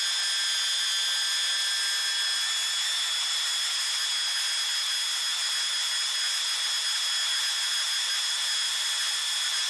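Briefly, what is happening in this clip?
Home-built turbojet engine with afterburner running steadily: a loud, high-pitched whine of several tones over a hiss, with no low rumble.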